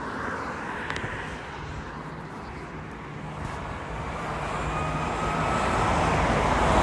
Sounds of a busy road